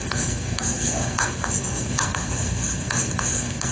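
Chalk writing on a chalkboard: quick, irregular taps and light scratches as letters are written, about three taps a second, faint overall.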